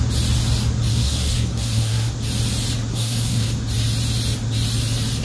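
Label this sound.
spray can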